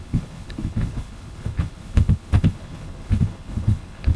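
Computer keyboard being typed on: a run of short, unevenly spaced key presses over a steady low hum.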